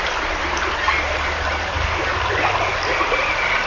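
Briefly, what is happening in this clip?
A mid-sized river flowing: a steady, constant rush of water.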